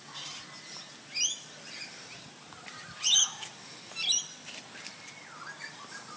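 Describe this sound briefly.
Birds calling.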